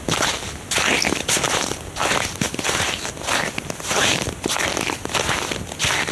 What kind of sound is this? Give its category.
Sound effects > Human sounds and actions